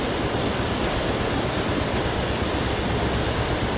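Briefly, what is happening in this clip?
Fast river water rushing and churning past in a steady noise, with a strong low rumble. It is water pouring through a broken sluice shutter of the barrage under the bridge.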